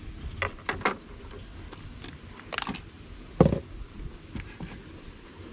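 Light clicks and knocks from handling the wooden boxes of a jataí stingless-bee hive as a honey super is lifted off and set aside. There are a few small taps about half a second in, and a sharper knock about three and a half seconds in.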